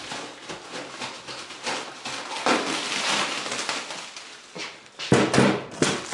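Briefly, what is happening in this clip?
Plastic stretch wrap film and plastic sheeting being handled: rustling and crinkling.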